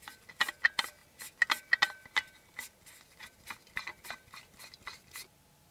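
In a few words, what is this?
camp stove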